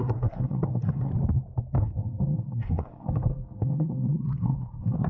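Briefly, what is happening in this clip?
Whitewater river rapids heard as the canoe capsizes and the camera goes under.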